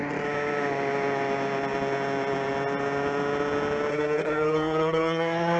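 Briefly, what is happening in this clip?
TKM 100cc two-stroke kart engine at racing revs, heard from on board the kart.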